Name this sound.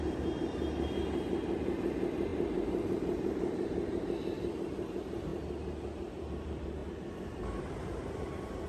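RC truck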